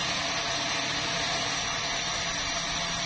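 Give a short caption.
Large band sawmill running steadily as red meranti timber is fed past its blade: a constant machine drone with a steady high whine, unchanging throughout.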